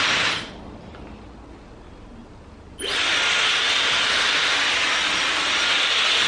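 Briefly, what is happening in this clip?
Dyson Supersonic hair dryer blowing steadily as hair is dried, a constant rushing hiss.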